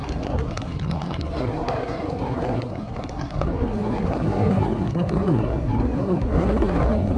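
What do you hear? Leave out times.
Loud wind noise buffeting the microphone of a bike-mounted camera at riding speed, with scattered sharp ticks through it.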